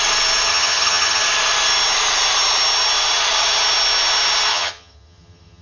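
Power drill spinning a valve-lapping tool, grinding an LS V8 valve against its seat with valve grinding compound to clean and match the seat. A steady whine that cuts off suddenly about five seconds in.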